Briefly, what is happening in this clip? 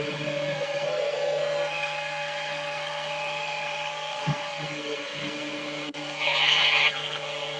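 Flatbed tow truck's hydraulics and winch running as the bed carries a car up and levels it: a steady mechanical whine whose pitch shifts a few times.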